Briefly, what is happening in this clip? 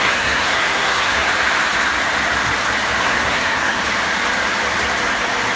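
O-gauge three-rail model train running around the layout: a steady rolling whir of wheels and motor on the track that holds even throughout.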